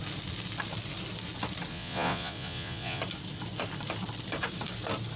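Onion, mashed potato and fried peanut filling sizzling in a nonstick kadhai while a silicone spatula stirs it, with scattered scraping taps of the spatula against the pan.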